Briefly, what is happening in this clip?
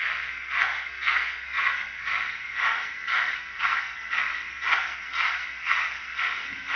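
Sound decoder in a Hornby model of the Lord Nelson class 4-6-0 steam locomotive, playing through its small 28 mm speaker the exhaust recorded from the preserved Lord Nelson.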